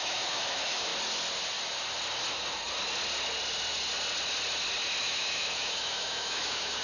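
Handheld corded power tool running steadily against an old lath-and-plaster wall as the plaster is stripped off, cutting out near the end.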